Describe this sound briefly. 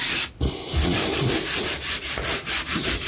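Cloth rag rubbing an amber liquid finish into thin wooden panels: quick back-and-forth wiping strokes, a faint rough swishing with a few brief pauses.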